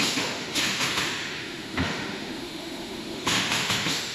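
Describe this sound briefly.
Pneumatic nail guns driving nails into wooden pallet boards. The shots come singly and in quick runs of several, over a steady background hum.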